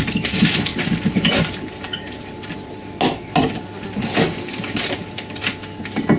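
A screwdriver and the finned aluminium cylinder head of an air compressor clicking and scraping against each other and the bench as the head is worked off to reach the failed head gasket. There are scattered light knocks, with sharp metallic clicks about three and four and a half seconds in.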